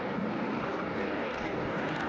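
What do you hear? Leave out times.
F-16 fighter jet's engine running in afterburner: a loud, steady rushing noise as the jet climbs.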